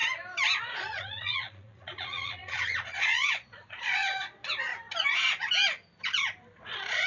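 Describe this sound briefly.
Rose-ringed parakeet chattering in rapid bursts of squawks and screechy calls.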